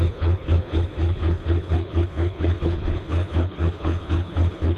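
New Holland 8970's six-cylinder diesel engine running at idle, a heavy, even throb of about four to five pulses a second.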